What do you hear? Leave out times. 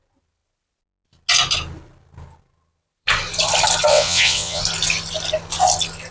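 Water splashing and dripping in several short bursts.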